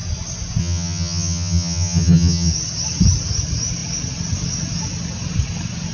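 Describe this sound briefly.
Outdoor ambience: an irregular low rumble with thumps, typical of wind buffeting the microphone. Above it runs a steady high insect chirring.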